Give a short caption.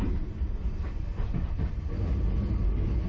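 Enoshima Electric Railway electric train running, heard from inside the car: a steady low rumble with wheel clicks over the rail joints.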